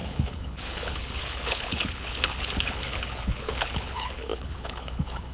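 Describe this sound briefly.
Plastic Bruder toy dump truck and trailer being handled and pushed across grass: scattered light knocks and clicks over a steady hiss.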